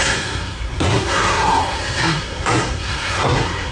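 Sneakered feet landing on a concrete garage floor during repeated jumps: four thuds at uneven gaps of about a second, in a small echoing room.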